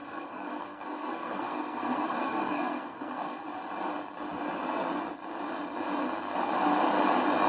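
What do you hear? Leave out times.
A homebuilt radio receiver's loudspeaker gives out a continuous hiss and static while its tuning capacitor is turned in search of weak signals.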